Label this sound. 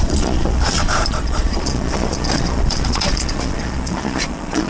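rope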